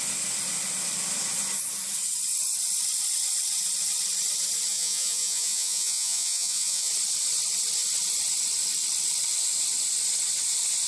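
KPSh-80 round-sanding machine running, its abrasive belt grinding a wooden handle fed through it: a loud, steady hiss over a motor hum. The hiss gets louder about one and a half seconds in and drops off near the end.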